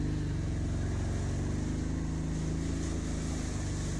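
Kawasaki Brute Force quad's V-twin engine running under steady throttle while riding. It climbs a little in pitch at the start, then holds an even drone.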